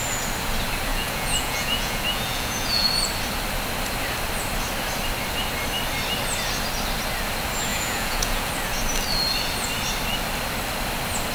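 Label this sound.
wild turkey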